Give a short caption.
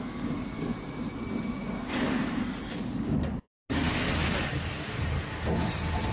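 Fiber laser cutting machine (3 kW) cutting 8 mm carbon steel.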